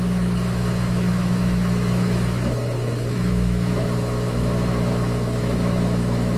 Sound effects > Objects / House appliances
Washer Machine 01
I placed my Zoom H4N multitrack recorder on a surface near my washer machine while it was operating. Then used Audacity to normalize the audio. What is heard in this upload are the results.